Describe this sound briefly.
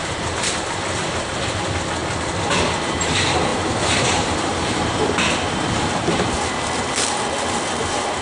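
Bakery production-line machinery running, with many irregular clanks and clicks.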